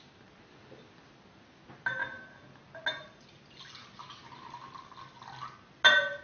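Hot milk poured from a small enamel saucepan into a bowl, a trickle of about two seconds, with three ringing clinks of pan and bowl, the loudest near the end.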